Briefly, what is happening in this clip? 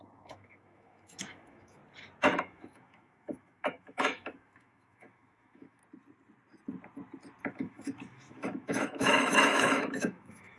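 Scattered clicks, knocks and metal clatter from a drum sander's parts being handled and adjusted.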